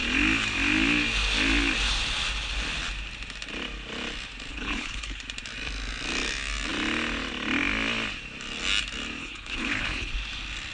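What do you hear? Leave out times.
KTM dirt bike engine under way, its revs climbing and dropping again and again as the throttle is worked, with a heavy wind rumble on the helmet-mounted microphone.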